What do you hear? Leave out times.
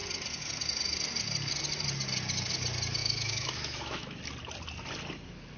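RC Land Rover D90 scale crawler's electric motor and drivetrain whirring as its wheels spin in a tub of water, churning and splashing the water.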